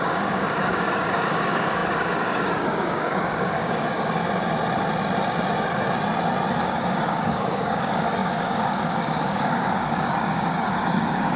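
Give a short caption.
Gas soldering torch burning with a steady hiss as its flame is played along the header seam of a truck radiator, soldering the joint.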